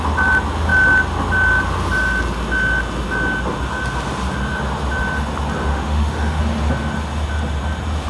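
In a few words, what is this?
backup alarm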